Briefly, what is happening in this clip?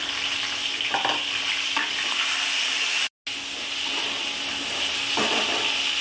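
Cauliflower florets dropped into hot mustard oil and ghee in a kadai, sizzling loudly as they fry and are stirred with a wooden spatula, with a few scrapes against the pan.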